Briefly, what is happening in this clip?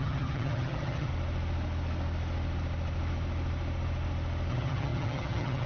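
UTB 445 tractor's diesel engine running steadily, heard from inside the cab.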